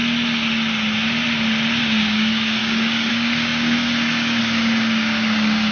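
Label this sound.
tractor engine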